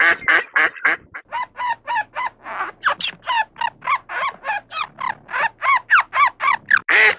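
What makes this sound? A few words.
duck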